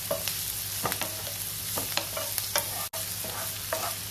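Chopped onions sizzling in hot oil in a ceramic-coated frying pan, being sautéed until translucent, while a wooden spatula stirs and scrapes them in irregular strokes over a steady hiss. The sound drops out for an instant about three seconds in.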